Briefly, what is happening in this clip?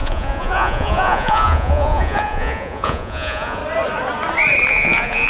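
Players and spectators shouting across an open ground, with wind rumbling on the microphone.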